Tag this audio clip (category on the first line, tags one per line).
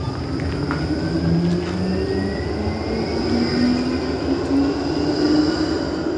Sound effects > Vehicles
tram
transportation
vehicle